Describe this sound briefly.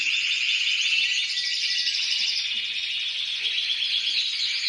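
Several Spanish Timbrado canaries singing at once in their cages: a continuous chorus of rapid, high trills and rolls that shift from one phrase to the next.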